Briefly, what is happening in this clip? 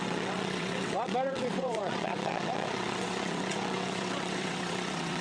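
A large engine running steadily, a loud, even low drone, with people talking indistinctly over it a few times.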